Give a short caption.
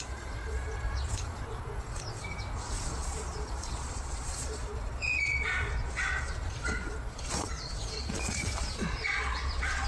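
Wild birds singing.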